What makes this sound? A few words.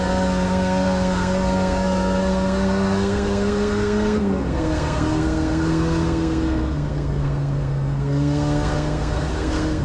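car engine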